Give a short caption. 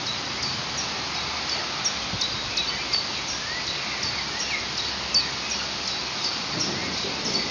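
Small birds chirping over and over in short, high, falling notes over a steady hiss.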